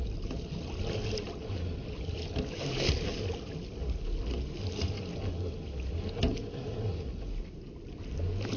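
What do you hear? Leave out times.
Small boat's outboard motor running in gear at trolling speed, a steady low rumble, with wind gusting on the microphone now and then.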